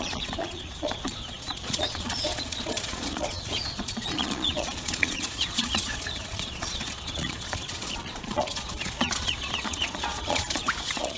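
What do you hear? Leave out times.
A flock of Pekin ducklings peeping constantly, many short high calls overlapping, while they peck at grain in a metal bowl, with light clicks of bills against the bowl.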